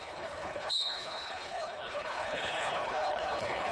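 A referee's whistle gives one short blast about a second in, over background voices and thuds on the wrestling mat.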